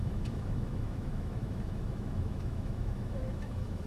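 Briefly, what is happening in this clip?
Two high-pitched whining cries over the steady low rumble of a moving car's cabin.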